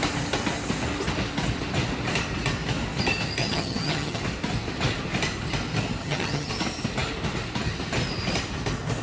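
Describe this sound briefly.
New Jersey Transit MultiLevel bilevel commuter coaches passing close by: a steady rumble with wheels clicking over rail joints and a few short wheel squeals.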